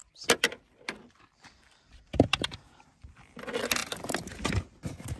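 Clicks, knocks and rattles of someone moving about in a car and handling gear: a few separate sharp knocks, then a busier stretch of rattling about halfway through.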